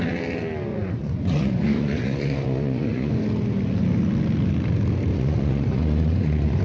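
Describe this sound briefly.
A long procession of motorcycles riding past one after another, their engines running in a continuous drone.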